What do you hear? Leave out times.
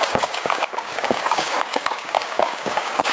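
Horse hooves clopping along the trail, many irregular sharp knocks.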